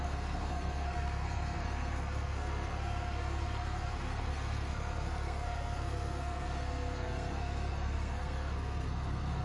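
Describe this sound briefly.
Tadano GR300XL-1 rough-terrain crane's Cummins QSB5.9 turbocharged diesel engine running steadily.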